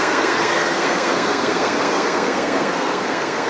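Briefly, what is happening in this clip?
Heavy vehicle engine running steadily, a loud even mechanical noise.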